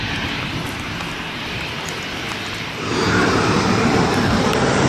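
Jet airliner engines running on the airfield: a steady rumble that steps up louder about three seconds in.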